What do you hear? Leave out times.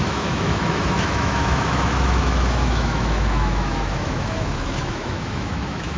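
Street traffic passing close by on a wet road.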